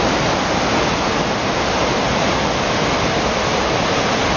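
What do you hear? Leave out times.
River water rushing down a cascade over smooth granite slabs.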